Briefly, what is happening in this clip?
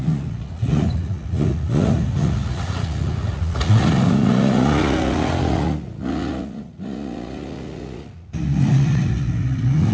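Off-road 4x4 engines revving hard, their pitch climbing and falling again and again as the throttle is worked. The sound breaks off abruptly several times.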